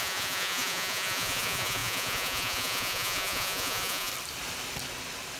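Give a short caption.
Chopped onions frying in oil in a pan, a steady sizzle, stirred with a silicone spatula.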